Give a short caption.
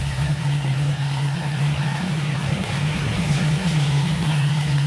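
Kawasaki Z1000's 1043 cc inline-four engine idling steadily.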